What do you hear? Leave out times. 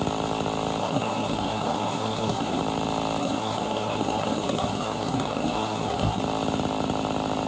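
Ported Homelite Super XL Auto two-stroke chainsaw running steadily while cutting through firewood logs.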